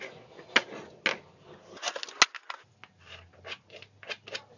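Stiff cardboard tube pieces handled, scraping and clicking against each other and the board, then a pencil scratching short marks on cardboard in the second half.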